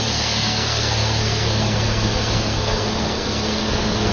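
Outboard motor on a fishing boat running at planing speed, a steady low engine drone under a rush of wind and water noise from the hull cutting through the lake.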